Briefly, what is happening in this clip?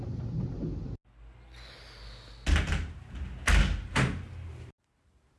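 Automatic car wash heard from inside the car.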